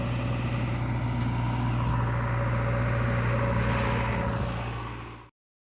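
A motor vehicle's engine running steadily with a strong low hum, fading out near the end and cutting to a moment of dead silence.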